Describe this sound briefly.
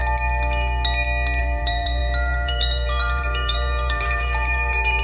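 Zaphir Sufi chime, a hand-held tube chime, swayed gently so that its clapper strikes the tuned rods inside, making a continuous run of bright, overlapping tinkling notes. Beneath it, long ringing tones and a steady low hum hold on.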